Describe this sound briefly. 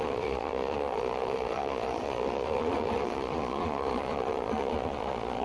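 London Underground Victoria line 2009 Stock train running at speed through a deep tube tunnel, heard from inside the carriage.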